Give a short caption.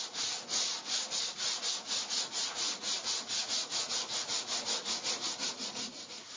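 Body filler being hand-sanded with a sanding block in quick, even back-and-forth strokes.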